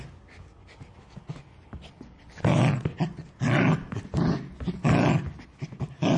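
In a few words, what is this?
dog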